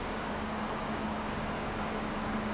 Porto, São Bento Train Station, main hall - diffusion
moving from the main hall towards the platforms. the place is packed with locals and tourists. all sounds heavily reverberated over high ceilings. diffused tails. going among the trains.